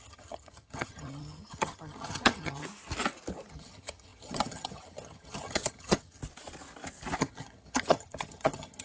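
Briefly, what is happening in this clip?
Cardboard retail box being opened and handled by hand: irregular knocks, scrapes and rustles as the lid and an inner cardboard tray are pulled apart.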